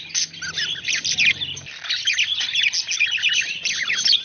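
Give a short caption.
Budgerigars chattering and warbling: a continuous stream of quick, high chirps mixed with squawks, with no pauses.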